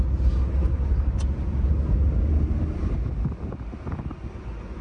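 A motor vehicle running amid traffic noise, with a steady low rumble of wind on the microphone.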